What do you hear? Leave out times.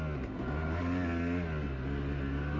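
Yamaha YZ250X two-stroke dirt bike ridden at full throttle, its engine revving up and dropping back again and again as the rider accelerates and shifts.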